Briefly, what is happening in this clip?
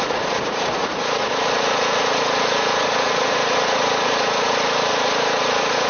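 Tractor engine running loud and at a steady speed as the tractor drives along a tilled field, heard close to the machine.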